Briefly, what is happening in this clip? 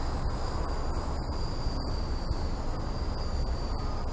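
Quadcopter drone in flight: a steady noise with a faint, even high-pitched whine.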